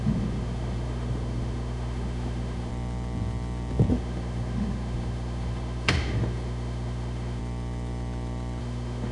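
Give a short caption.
Steady electrical mains hum on the church sound system.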